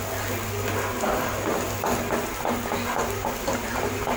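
Spatula stirring shallots, garlic and green chilli frying in oil in an aluminium kadai: a run of sharp taps and scrapes against the pan, loudest about two seconds in, over a faint sizzle.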